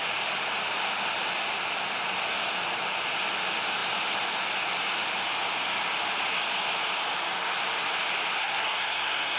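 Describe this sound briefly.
Boeing 737-800's CFM56 jet engines running at low power as the airliner taxis close by: a steady, even rushing hiss that holds level throughout.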